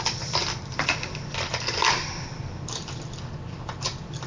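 Fishing lures being handled and rummaged through in a tackle box: scattered light clicks and rattles, the loudest about two seconds in.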